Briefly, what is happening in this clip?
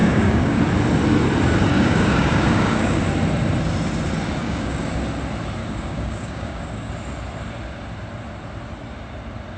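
Endeavour diesel railcar set pulling out and passing close by.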